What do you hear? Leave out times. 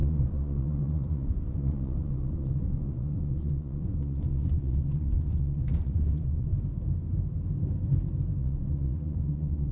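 Steady low rumble of a moving car, tyre and engine noise heard from inside the cabin.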